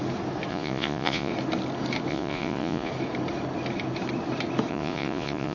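Sewer inspection camera's push cable being pulled back and wound onto its reel: a steady mechanical hum with scattered light clicks.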